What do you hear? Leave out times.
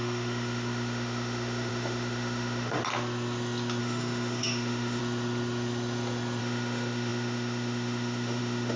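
Steady shop hum with a few sharp metal-on-metal taps.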